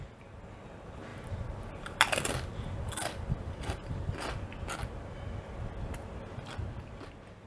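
Close-miked crunching of a Doritos tortilla chip being bitten and chewed: a loud crunchy bite about one and a half seconds in, followed by a run of smaller crunches over the low sound of chewing.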